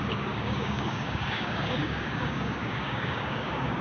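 Steady road traffic noise from cars passing on the road alongside, a continuous even hiss with no single vehicle standing out.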